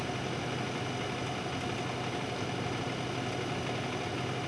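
A vehicle engine idling: a steady low hum with a faint, steady higher tone above it.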